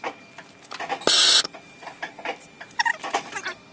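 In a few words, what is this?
blowtorch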